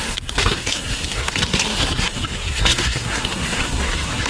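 Wind buffeting an action camera's microphone on a fast downhill mountain-bike run, a steady low rumble, with the tyres on the rough dirt trail and the bike rattling in frequent sharp clicks and knocks.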